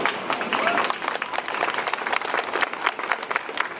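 A small crowd applauding, with separate hand claps heard through the applause.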